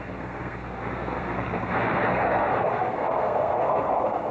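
Yard switch engine approaching along the track, a rumbling, rattling noise that grows steadily louder as it nears.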